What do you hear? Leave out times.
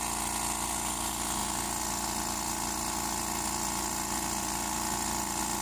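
California Air Tools 2010A 1 hp oil-free dual-piston air compressor running steadily, filling its 2-gallon aluminum tank as the pressure climbs toward its 120 psi cut-out. A steady hum with a fast, even pulse.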